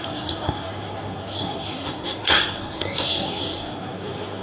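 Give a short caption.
Kitchen knife chopping cucumber on a wooden cutting board: sharp, irregular knocks of the blade on the wood. Birds chirp in between, over a steady hum.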